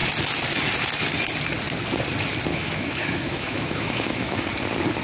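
Light crackling clicks and rustling, densest in the first second and a half and then sparser, over a steady hiss: handling and sucking noise from a baby monkey drinking milk from a plastic bottle.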